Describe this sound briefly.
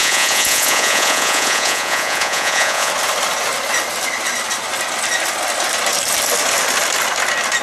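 Vintage LEGO toy train running on blue plastic LEGO track.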